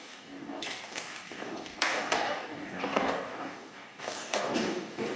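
Metal hand tools clinking and knocking as they are handled and set into drawers, with a few sharper clatters about one and a half seconds in and near the end, and indistinct voices in between.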